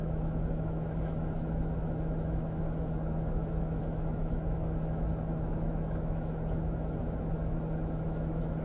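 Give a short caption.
Fingers massaging and scratching through a Jindo dog's fur, a faint, continuous scratchy rustle over a steady low hum.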